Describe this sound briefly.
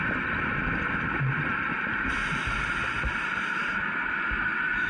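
Underwater sound through a camera housing: a steady hiss.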